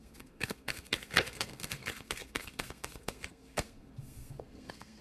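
Tarot cards being handled and shuffled by hand: a run of irregular light clicks and flicks of card stock.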